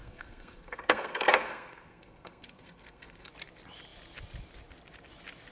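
A screwdriver driving a small screw into the stem of a plastic shower valve cartridge: light scattered clicks of metal on plastic, with a brief louder clatter of handling about a second in.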